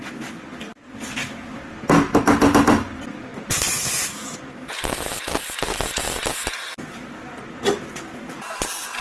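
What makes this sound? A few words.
angle grinder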